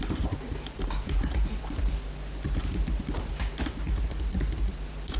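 Typing on a computer keyboard: an irregular run of quick key clicks as a line of code is entered, over a low steady hum.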